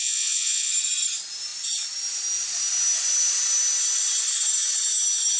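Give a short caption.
Electric angle grinder running at speed with a high whine while its disc grinds a small agate gemstone held against it by hand, rough-shaping the stone.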